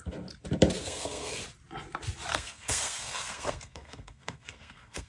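Sheets of scrapbook paper rustling and sliding against one another as they are gathered into a stack, with a few soft knocks of the stack against the cutting mat.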